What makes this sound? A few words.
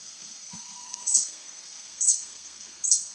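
hummingbird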